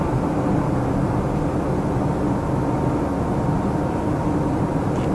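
Suzuki Dzire AGS cruising on a highway, heard from inside the cabin: a steady hum of engine and road noise.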